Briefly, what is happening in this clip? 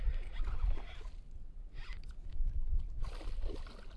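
Water splashing and sloshing against the side of a boat while a small hooked bass is reeled in, in several short rushes, over a steady low rumble of wind on the microphone.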